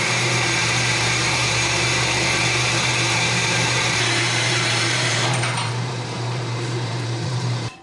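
Horizontal metal-cutting bandsaw cutting through pipe: a steady motor hum with the hiss of the blade in the metal. The cutting hiss fades about five and a half seconds in as the cut finishes, and the motor runs on until it stops about seven and a half seconds in.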